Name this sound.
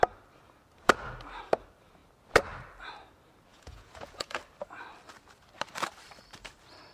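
batoning wood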